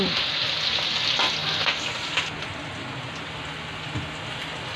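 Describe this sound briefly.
Meat, onion and garlic sizzling in oil in a wok.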